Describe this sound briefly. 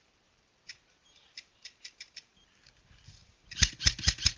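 Airsoft electric rifles firing on full auto.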